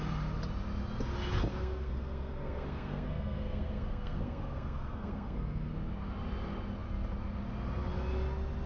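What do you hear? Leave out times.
Garbage truck engine running, its pitch rising and falling.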